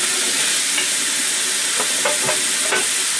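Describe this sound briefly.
Dishes being washed by hand at a kitchen sink: tap water running steadily.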